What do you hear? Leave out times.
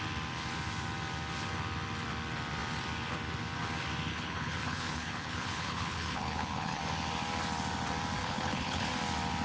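Backpack two-stroke brush cutter running at high revs while cutting wet paddy-bund grass, its pitch wavering slightly as the blade takes the load.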